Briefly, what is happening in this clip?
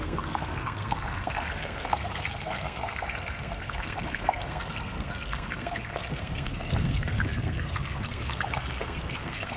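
Water trickling steadily in the small spring of a replica Lourdes grotto.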